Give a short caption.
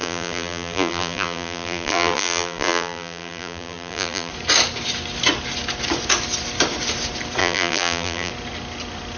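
Irregular metallic clicks and clinks of a motorcycle roller drive chain and rear-wheel hardware being handled as the chain goes back onto the sprocket.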